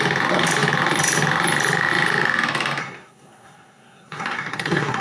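Chrome hand-cranked pasta machine's rollers and gears rattling as dough is cranked through at the widest setting. It stops for about a second a little past three seconds in, then the cranking starts again.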